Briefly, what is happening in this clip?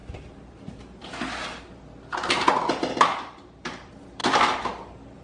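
Handling sounds at a kitchen counter: a handful of short scraping, rustling noises.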